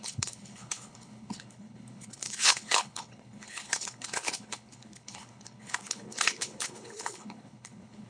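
A Pokémon booster pack's foil wrapper being torn open and crinkled by hand, in irregular crackles, the loudest about two and a half seconds in.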